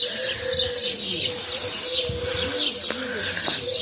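Garden birdsong: small birds chirping over and over in short high notes, with the low cooing of a dove now and then and a faint steady hum underneath.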